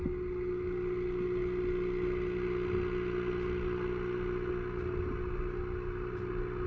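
A steady mechanical hum with one strong held tone and a faint hiss above it, picked up underwater.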